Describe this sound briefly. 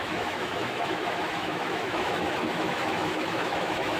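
Steady rush of a swift, shallow stream running white over rocks and small rapids.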